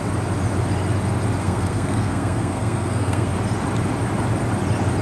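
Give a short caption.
Distant steady drone of an Alsthom diesel-electric locomotive hauling a passenger train slowly over a trestle bridge, with a thin high whine above it.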